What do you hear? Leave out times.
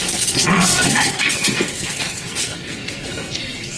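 Beagle puppies and a small long-haired dog scuffling about on a concrete porch, with claw clicks and irregular shuffling, and a few short barks.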